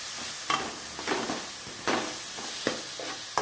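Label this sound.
stirring pot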